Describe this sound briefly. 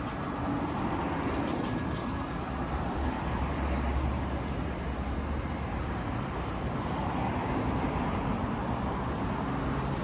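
City street ambience.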